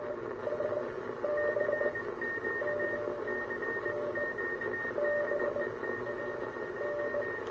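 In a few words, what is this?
radio receiver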